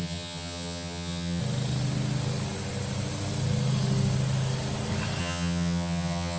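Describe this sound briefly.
A steady low motor hum, like an engine running, wavering slightly in strength, with a faint high steady tone above it.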